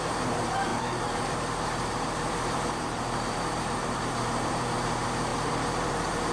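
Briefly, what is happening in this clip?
Steady rumble and hum from a Southeastern Class 375 Electrostar electric multiple unit moving away along the platform, with no clear rise or fall in pitch.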